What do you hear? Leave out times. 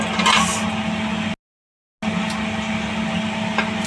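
A steel spatula clinks and scrapes against a cast-iron tawa as a cooked rice-flour ghavan is lifted off, a scattered run of sharp knocks. After a short break, rice batter hits the hot oiled tawa and sizzles loudly, easing off slowly. A faint steady hum runs underneath.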